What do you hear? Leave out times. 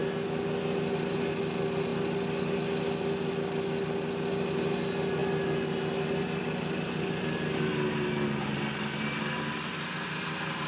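The 27 horsepower Kohler engine of an Exmark Frontrunner zero-turn mower running steadily while it drives a Toro 52-inch snowblower attachment.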